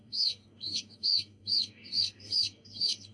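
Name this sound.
chick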